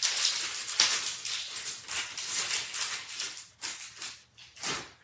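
Irregular rustling and scuffing: a string of short, hissy swishes with sharper ones about a second in and near the end, dying away at the close.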